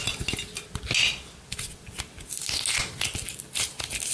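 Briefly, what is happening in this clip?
Thick slime being pulled, folded and stretched by hand, making sticky crackles and tearing sounds. The sharp crackles come irregularly in clusters, with quieter stretches in between.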